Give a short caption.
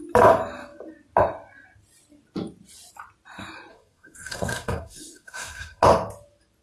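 Steamed idlis being peeled off a damp steaming cloth and set into a stainless-steel-lined casserole: cloth rustling and soft handling sounds, with four sharp knocks against the steel spread across the time.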